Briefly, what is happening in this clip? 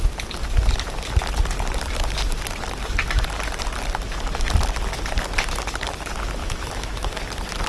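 Heavy rain falling steadily: an even hiss scattered with many close drops ticking, over a low rumble.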